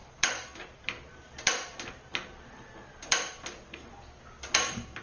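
Rinnai gas stove's ignition knob being turned and its igniter clicking: four loud clicks about a second and a half apart, with fainter ticks between, as the burner is repeatedly lit. The burner catches near the end.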